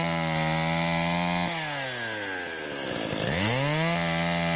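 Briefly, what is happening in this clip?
A 51 cc Stihl two-stroke chainsaw runs at full throttle and cuts through logs. Its pitch sags and climbs back again and again as the chain bites into each cut and comes free.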